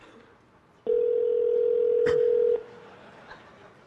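Ringback tone of an outgoing call on the original iPhone, the sound of the number ringing at the other end: one steady ring tone of a little under two seconds, starting about a second in, with a short click partway through.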